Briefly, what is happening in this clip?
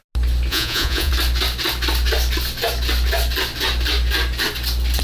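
Pastry brush stroking a glaze onto shaped bread dough.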